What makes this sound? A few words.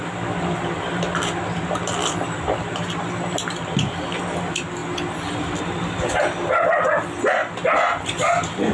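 dog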